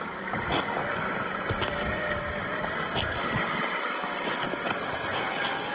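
Traxxas TRX4 RC crawler driving over rough ground, its 550-size brushed electric motor whining and rising and falling with the throttle. A few sharp clicks and knocks come from the wheels and chassis on rocks.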